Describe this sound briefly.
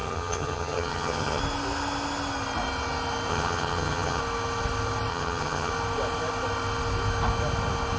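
Portable electric hydraulic power unit running, driving the hydraulic actuator of a missile silo launcher closure door.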